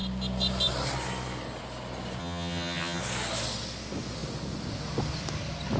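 Diesel engine of a container-hauling tractor-trailer passing close by at speed, its steady low drone giving way to tyre and road noise as it moves off, with motorcycles following behind it.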